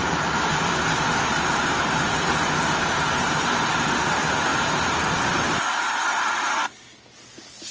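Steady rushing, whooshing noise of a running motor-driven fan, with a faint steady hum in it, cutting off abruptly about six and a half seconds in.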